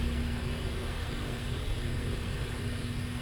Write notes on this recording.
Cicadas sound, Dogs barking, Ecological pool, A small village in the evening